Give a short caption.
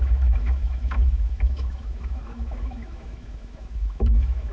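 Wooden canoe being paddled.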